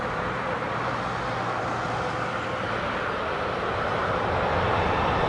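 Airbus A380-861's four Engine Alliance GP7270 turbofans at the start of the takeoff roll: a steady jet roar with a high whine, growing louder near the end.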